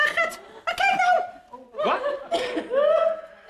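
Studio audience laughing in several short bursts.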